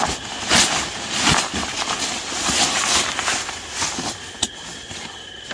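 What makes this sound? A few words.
sleeping pad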